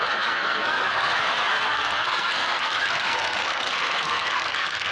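Studio audience laughing: one long, sustained laugh from a large crowd.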